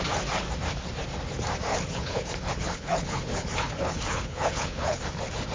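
Whiteboard eraser wiping marker off a whiteboard: a run of faint, quick rubbing strokes.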